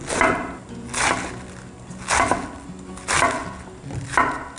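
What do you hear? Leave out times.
Chef's knife shredding a head of green cabbage into fine strips on a wooden cutting board.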